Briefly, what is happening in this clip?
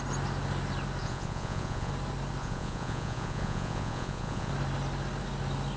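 A small motor cruiser's engine running steadily while the boat moves slowly along a canal, heard as a low, even hum from the bow.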